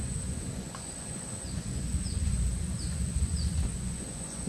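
Wind rumbling on the microphone, with about five short, falling bird chirps and a steady high-pitched whine.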